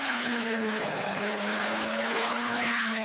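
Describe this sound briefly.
Rally car engines revving hard through the gears as they pass on a tarmac stage.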